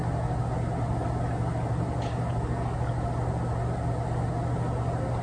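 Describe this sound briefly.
A steady low hum or rumble.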